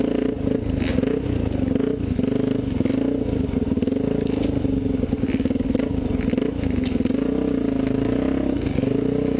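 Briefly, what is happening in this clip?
Dirt bike engine running on a trail ride, its pitch rising and falling with the throttle, heard from a camera mounted on the moving bike.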